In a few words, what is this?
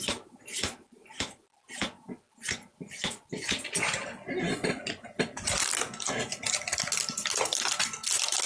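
trading cards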